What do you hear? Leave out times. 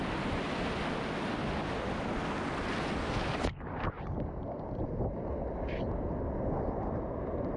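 Whitewater rapid rushing loudly around a kayak running it, heard right at the boat with wind on the microphone.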